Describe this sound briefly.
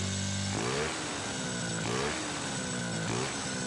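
Small motorcycle engine breathing through an OKO 28 mm flat-slide carburetor, revs dropping early on.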